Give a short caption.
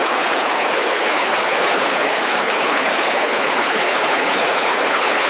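Steady rush of flowing water, an even unbroken wash of sound.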